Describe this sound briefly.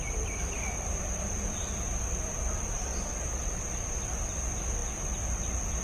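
A steady, high-pitched insect drone of crickets or cicadas.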